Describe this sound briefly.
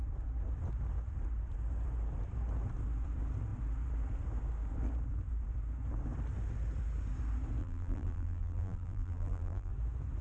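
Loud, steady wind rush buffeting the microphone of a bike-mounted action camera as the bike rides along at speed.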